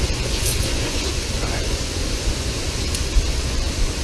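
Steady low outdoor background rumble with a few faint ticks.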